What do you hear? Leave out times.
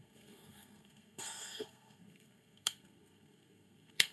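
Close handling noises from a plastic skincare tube.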